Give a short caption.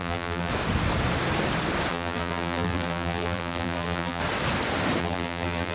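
Steady wash of choppy sea water with wind, and wind rumbling on the microphone.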